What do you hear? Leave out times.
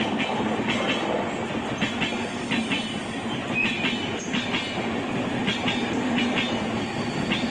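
Passenger coaches of an express train running past at speed, the wheels clattering over rail joints in a steady, repeating rhythm.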